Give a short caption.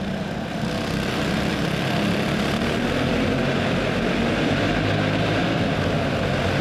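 Several dirt-track racing karts with small single-cylinder four-stroke clone engines running laps together.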